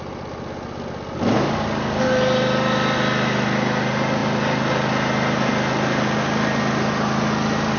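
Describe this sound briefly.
Riding lawn mower engine.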